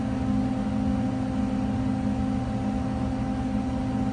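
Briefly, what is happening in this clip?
A steady hum of several low tones held unchanged.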